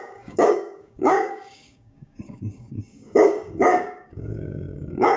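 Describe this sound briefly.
Caucasian Shepherd dog barking.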